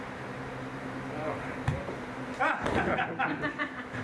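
Steady low room hum, then a short burst of voice with one sharp slap about three seconds in, the loudest sound, during judo grip-fighting practice on mats.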